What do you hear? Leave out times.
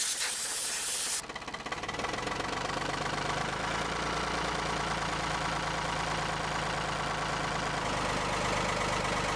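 Ford 445C skip loader's engine idling steadily, just after a cold start.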